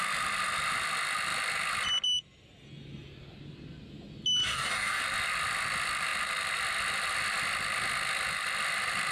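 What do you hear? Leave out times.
Small drone's motors and propellers running.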